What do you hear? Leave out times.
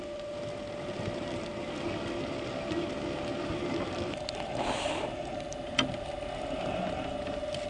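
Electric motor and gear drivetrain of an RC scale crawler truck with a Chevrolet Blazer K5 body whining as it crawls over the forest floor, its pitch rising and falling with the throttle.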